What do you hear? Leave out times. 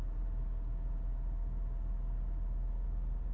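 2002 Opel Omega B 2.2 DTi with its four-cylinder engine running while the car drives: a steady low rumble of engine and road noise, with a faint tone that drifts slowly up and down in pitch.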